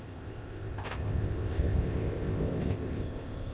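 Empty sheet-steel desktop computer case being handled by a small child: a sharp knock at the start, a few clicks, then a low rumble and rattle in the middle as the case is shaken or shifted.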